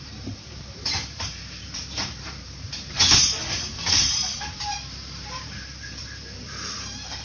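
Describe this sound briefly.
Scattered sharp claps or slaps and short cries in a large hall while a lifter sets up under a loaded barbell in a squat rack.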